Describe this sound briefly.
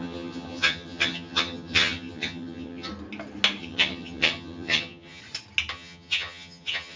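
Metal kitchenware clinking and knocking.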